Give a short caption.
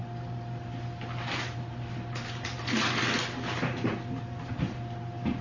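Kitchen handling noise: irregular knocks, taps and packaging rustles as items and a plastic bag of shredded cheese are handled on the counter.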